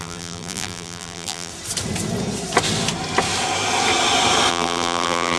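Car driving slowly, with engine and road noise heard from inside. A few sharp clicks come in the first half, and a broad rush of noise swells over the last few seconds.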